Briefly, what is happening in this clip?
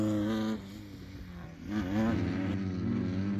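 Off-road race cars, including a VW Baja Bug, running hard along a dirt desert course. Their engines rev up and down as they pass one after another, and the sound changes abruptly several times.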